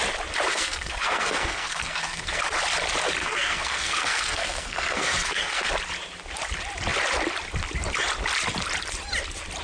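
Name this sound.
water splash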